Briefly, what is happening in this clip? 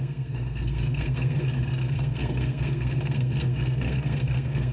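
Car engine running loud and steady.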